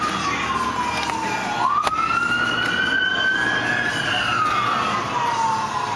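An emergency-vehicle siren wailing in slow rise-and-fall sweeps. The pitch falls at first, swings back up a little over one and a half seconds in, then falls again near the end.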